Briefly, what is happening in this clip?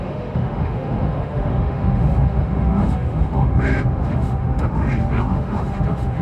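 Cabin noise of a Toyota Land Cruiser Prado 150 with the 2.8 four-cylinder turbodiesel at highway speed, around 110–135 km/h: a steady low drone of engine, tyres and wind, heard from inside the car.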